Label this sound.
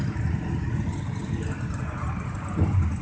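motorcycle engine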